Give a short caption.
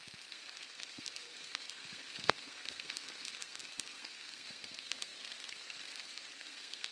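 Steady rain falling: an even hiss dotted with small drop ticks.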